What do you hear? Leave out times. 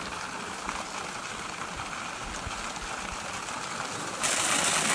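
Steady rushing hiss of a fountain jet splashing into a lake.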